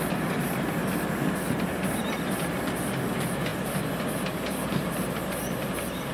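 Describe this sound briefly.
Ride-on miniature live steam locomotive, a model of NSW 36 class 3658, hissing steam from around its cylinders. A steady high tone runs through the hiss.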